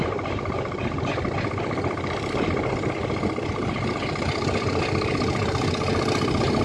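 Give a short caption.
A boat engine running steadily.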